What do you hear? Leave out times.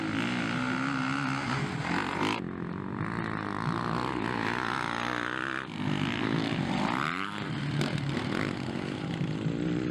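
Motocross dirt bike engines revving and riding past on a dirt track, the pitch rising and falling with throttle and gear changes. The sound changes abruptly a few times.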